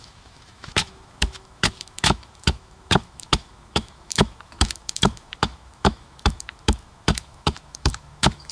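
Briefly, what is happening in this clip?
Repeated sharp knocks of a blade chopping and being batoned into a rotten pine log.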